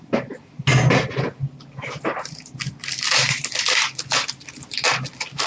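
A foil wrapper on a hockey card pack crinkling and crackling as hands tear it open, in irregular bursts, the loudest about half a second in.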